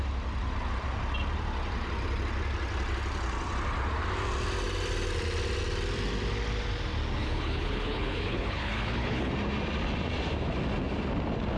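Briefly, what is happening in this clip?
Large adventure motorcycle underway, its engine running under heavy wind rumble on the microphone.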